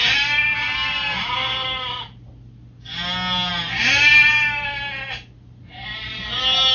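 Goat bleating: three long, wavering bleats with short pauses between them, the first the longest.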